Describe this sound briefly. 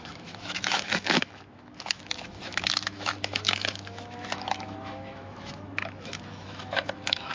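Freshly cured fibreglass part and its wrapping of peel ply and cloth crackling and crunching as it is pried and worked loose from its mold by hand. The crackles are irregular.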